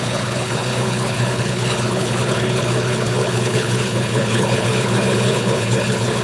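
Radical SR8LM race car's V8 engine, built from two Suzuki Hayabusa motorcycle engines, idling steadily.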